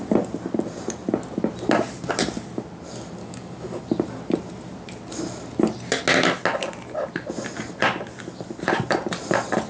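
Hard plastic and brass parts of a bulb holder being handled and fitted together by hand: irregular small clicks, taps and rubbing.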